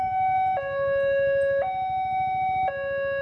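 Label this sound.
crossing alarm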